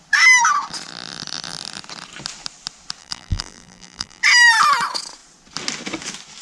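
A kitten in a plastic pet carrier meowing twice, about four seconds apart, each meow falling in pitch, with light clicks and rattles between.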